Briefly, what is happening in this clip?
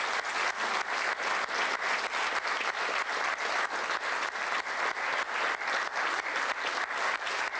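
Theatre audience and cast applauding, a long, steady ovation of many hands clapping.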